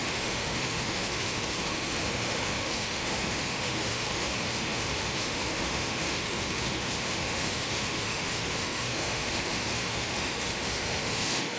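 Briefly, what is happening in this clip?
Pontiac 400 V8 bored and stroked to 468 cubic inches, running loud at high rpm on an engine dyno.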